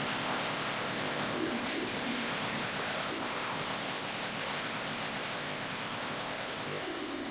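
Nunobiki Falls pouring into its plunge pool: a steady, even rush of falling water.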